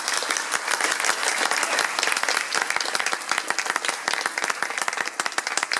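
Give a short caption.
Audience applauding, with one person's hand claps close to the microphone standing out from the rest.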